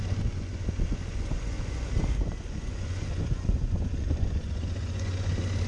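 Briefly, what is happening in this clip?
Yamaha Super Ténéré's parallel-twin engine running as the bike is ridden on a dirt forest road, with wind buffeting the microphone.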